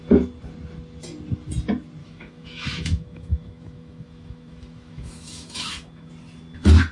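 A giant cleaver-like knife working on a small tuna on a wooden cutting board: a few light knocks and two short scraping rasps, then one loud chop with a heavy thud about seven seconds in as the blade comes down through the fish onto the board.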